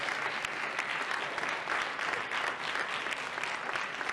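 An audience of many people applauding: dense, steady clapping.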